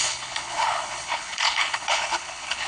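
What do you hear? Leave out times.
Irregular faint clicks and knocks from hands working a loudspeaker tilt adaptor's knob and lever on a tripod stand as the cabinet is re-angled.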